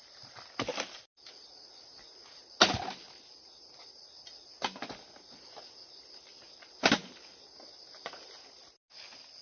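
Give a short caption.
Steady high-pitched chorus of insects, crickets among them, with scattered knocks and thumps from work.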